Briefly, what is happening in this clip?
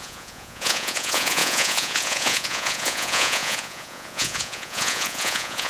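Spicy ramen broth with beef brisket and vegetables sizzling and bubbling hard in a shallow pan.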